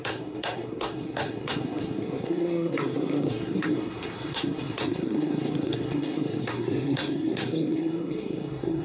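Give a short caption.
Steel hammer striking a pipe drift to drive a bearing into a Sanyo water pump's metal housing: about a dozen sharp metallic blows at an uneven pace. A steady low hum runs underneath.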